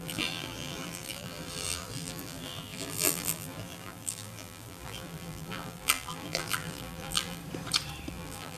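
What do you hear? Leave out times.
Close, quiet chewing and wet mouth sounds of someone eating dal and rice, with many scattered small clicks and smacks.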